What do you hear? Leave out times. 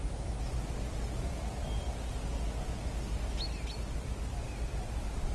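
Steady, loud rush of wind with a deep rumble buffeting the microphone. Faint, short, high chirps of small birds come now and then through the noise.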